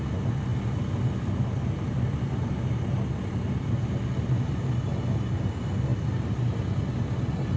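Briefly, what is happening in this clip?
2009 NABI 416.15 transit bus's Caterpillar C13 diesel engine running steadily with a deep hum.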